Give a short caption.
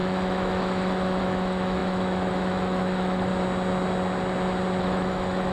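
Electric motor and propeller of a Sweepwings Flinch FPV flying wing, heard from its onboard camera: a steady, even-pitched buzzing hum over rushing air hiss.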